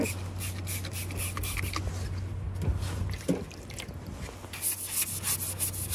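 A stiff hand brush scrubbing grime off the car's front-end sheet metal around the headlight opening, making a quick run of scratchy strokes that grows busier about four and a half seconds in. A steady low hum sits underneath.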